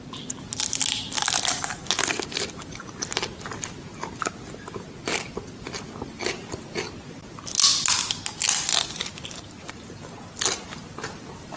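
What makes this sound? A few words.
eating crunchy food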